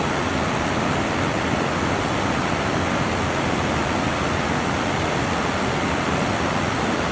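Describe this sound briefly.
Water pouring over a low river weir: a steady, even rush of white water.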